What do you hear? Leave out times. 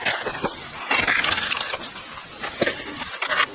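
Wooden mallet striking a steel chisel to chip concrete out of a door threshold: irregular sharp knocks, with loose concrete chips scraping between the blows.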